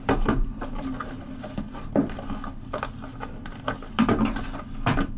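A few scattered light knocks and taps as a cardboard trading-card box is handled and its boxed packs are set down on a table, the sharpest knock a little over one and a half seconds in.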